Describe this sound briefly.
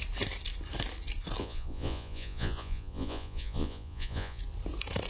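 Crunching and chewing of crushed matcha ice, picked up close by a collar mic, in a dense run of crisp crunches, with a metal spoon scraping through the ice in a plastic basin.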